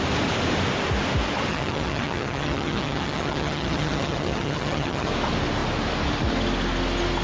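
Small ocean waves breaking and washing up a sandy beach in a steady rush of surf, with a few brief low thumps scattered through it.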